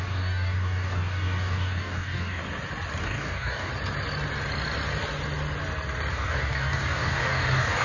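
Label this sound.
tractor engine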